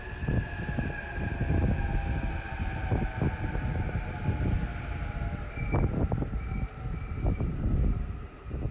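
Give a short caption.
A 15-car JR Joban Line rapid electric train arriving at the platform.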